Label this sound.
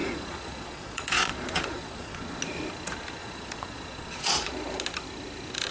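VCR buttons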